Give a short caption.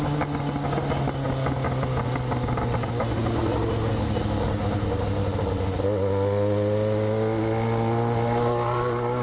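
Yamaha XJ6's 600 cc inline-four engine heard from the rider's seat, through an exhaust run without its baffle.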